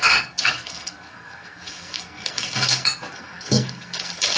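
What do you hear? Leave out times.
Containers and food packages being handled in an open refrigerator: repeated knocks and clatter as bottles, jars and packs are set on the fridge's shelves, drawers and door rack.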